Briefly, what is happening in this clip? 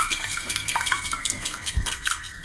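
Small metal whisk beating egg whites in a ceramic bowl: a fast, steady run of light clicks as the wires strike the sides of the bowl.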